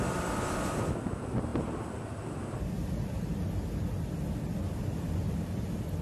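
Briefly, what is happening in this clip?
Loud, steady rushing rumble of wind and engine noise.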